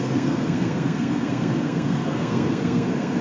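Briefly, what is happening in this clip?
Florida East Coast Railway intermodal freight train's cars rolling past a grade crossing: a steady, unbroken rumble of wheels on rail.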